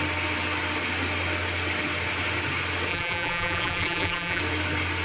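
Turmeric and chilli frying in hot oil in an aluminium kadai over a gas burner: a steady sizzling hiss with a low, constant hum underneath.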